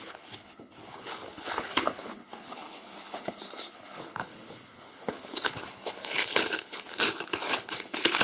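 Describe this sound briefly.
Cardboard Kinder Surprise four-pack box being torn open and handled, with crinkling and rustling as the foil-wrapped eggs are taken out and set down.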